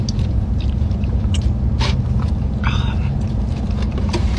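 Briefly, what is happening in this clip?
Sipping an iced drink through a straw from a clear plastic cup.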